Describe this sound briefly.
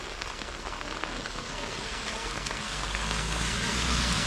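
Steady rain falling, with a fine patter of drops.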